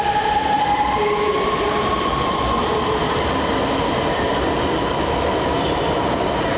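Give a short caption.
Guiyang Metro Line 1 six-car Type B electric metro train pulling out of the station.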